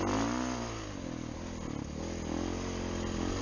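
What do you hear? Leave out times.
Dirt bike engine under way on a rough trail, its revs rising and falling with the throttle.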